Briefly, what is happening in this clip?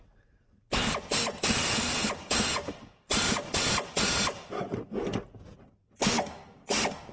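Power drill driving screws into the plastic dash of a Can-Am side-by-side.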